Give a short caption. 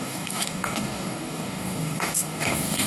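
Metal cutlery stirring mayonnaise into a thick green herb chutney in a ceramic bowl, with a few sharp clinks of the metal against the bowl.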